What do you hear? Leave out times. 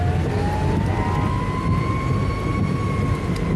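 A siren wailing.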